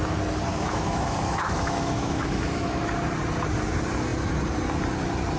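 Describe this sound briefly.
Steady background hum of car engines and traffic, with a couple of brief sharp clicks.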